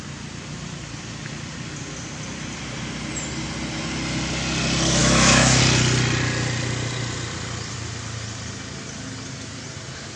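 A motor vehicle passing by: engine and tyre noise swell to their loudest about halfway through, then fade, over a steady low background rumble.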